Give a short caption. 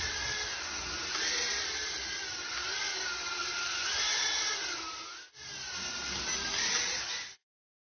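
Eachine E010 micro quadcopter hovering, its brushed motors and small propellers giving a high whine that wavers up and down in pitch as the throttle keeps correcting.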